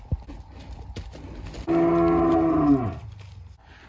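A cow mooing once: a single call of about a second, steady in pitch and then dropping at the end, with faint rustling and light clicks around it.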